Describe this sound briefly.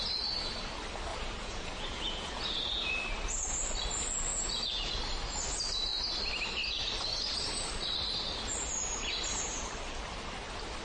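Small birds chirping and calling on and off over a steady background hiss.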